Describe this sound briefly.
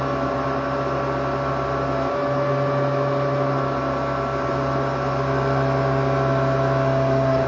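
Case 580C backhoe engine running steadily, heard from the operator's seat, with the hydraulics under load as the boom is worked.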